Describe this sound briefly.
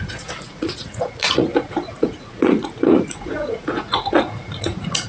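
Close-up mouth sounds of eating: chewing and slurping spicy instant noodles.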